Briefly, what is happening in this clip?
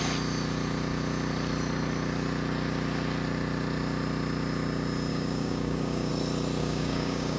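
Electric Align T-Rex 450 XL CDE RC helicopter flying at a distance: a steady hum of rotor blades and motor that holds an even pitch.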